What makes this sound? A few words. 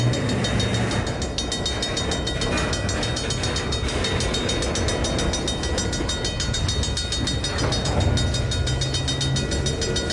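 freight train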